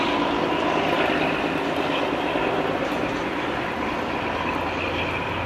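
Diesel engine of an XPT power car running under power as the train pulls away, a steady low engine drone that slowly fades as it recedes.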